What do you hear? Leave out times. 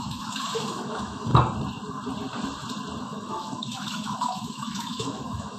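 Kitchen knife cutting squash on a wooden cutting board: irregular knocks of the blade striking the board over a steady rushing noise.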